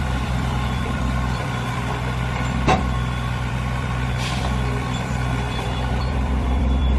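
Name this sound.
excavator engine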